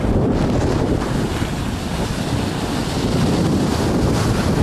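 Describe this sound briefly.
A sailing yacht's bow pushes through heavy seas, with water rushing and spray splashing along the hull as strong wind buffets the microphone.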